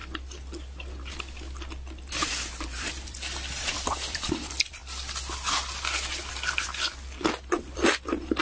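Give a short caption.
Close-miked ASMR eating: rapid, continuous crunching and chewing of food, with a steady low hum underneath.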